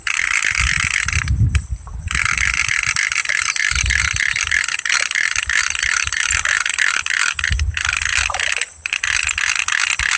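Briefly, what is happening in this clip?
Fishing reel being cranked to bring in a hooked fish.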